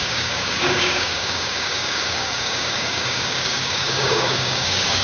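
NM class steam locomotive NM 25 blowing steam from its cylinder drain cocks: a steady hiss, with a short sharp click just after the start.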